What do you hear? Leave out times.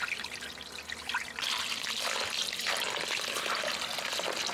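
Water running and splashing unevenly, as when something is rinsed or washed by hand.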